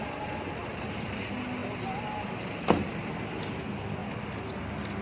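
Steady rumble of vehicle engines idling, with one sharp knock about two and a half seconds in.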